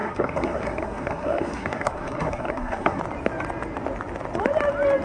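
Indistinct voices of several people talking outdoors, with scattered short clicks.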